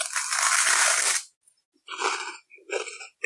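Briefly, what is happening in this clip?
Biting into a crisp melon soda chocolate taiyaki wafer.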